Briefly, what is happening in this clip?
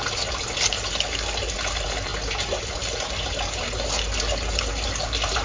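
A knife scraping and shaving the ridges off an angled luffa gourd.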